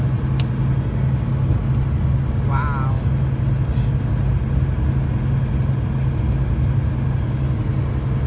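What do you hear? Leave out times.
Steady low drone of a semi truck's engine and road noise, heard from inside the cab while cruising at highway speed.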